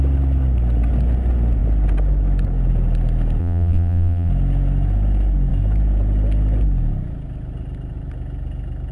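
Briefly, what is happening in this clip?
John Deere Gator 855D's three-cylinder diesel engine working hard through soft, slippery mud, its note rising and falling as the throttle is opened and eased.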